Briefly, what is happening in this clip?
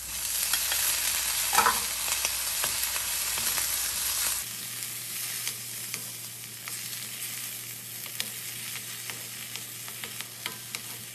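Frozen green peas and chopped onion sizzling in hot olive oil in a steel wok, stirred with a wooden spatula that scrapes and taps against the pan.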